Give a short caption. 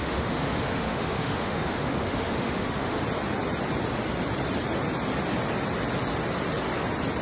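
Muddy flash-flood water rushing down a street as a fast torrent: a steady, loud rush of water with no break.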